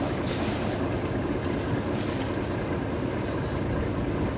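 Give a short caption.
Steady wind buffeting the camcorder microphone, with water washing past the hull of a sailing barge under way.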